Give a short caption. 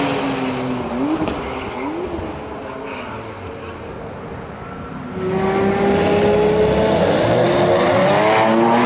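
Ferrari 599 GTB Fiorano's 6.0-litre V12 on track.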